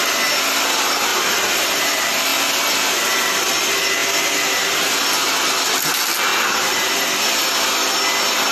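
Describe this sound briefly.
A few sharp plastic clicks and knocks as the vacuum's dust bin is handled and fitted back.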